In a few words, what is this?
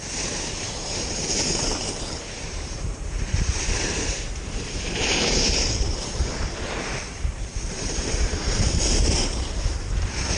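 skis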